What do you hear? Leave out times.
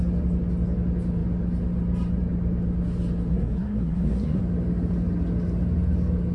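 Steady drone of a hybrid city bus's drivetrain heard from inside the cabin, with a constant low hum.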